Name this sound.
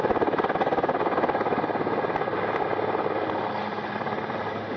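helicopter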